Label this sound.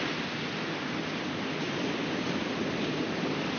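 ocean surf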